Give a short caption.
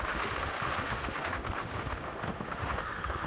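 Wind buffeting the microphone on a small open speedboat running fast across choppy water, with water rushing and splashing along the hull in a dense, steady hiss.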